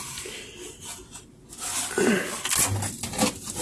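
Handling noise from a wood PLA print and its flexible steel build plate being picked up and flexed: soft scrapes and rustles, with one sharp click a little before three seconds in.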